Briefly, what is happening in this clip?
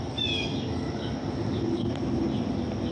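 Outdoor ambience of insects chirping faintly in a steady repeating pattern over a low rumble.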